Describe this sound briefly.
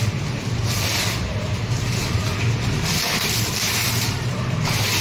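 Clear plastic film being pulled and unwound from a coil of drip-irrigation tubing, crinkling and rustling in short irregular bursts.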